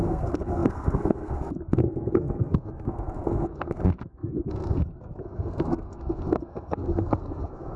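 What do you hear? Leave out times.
Muffled underwater sound from a submerged camera: a low, churning rumble of water moving around the housing, with gurgling, a wavering hum and scattered short clicks.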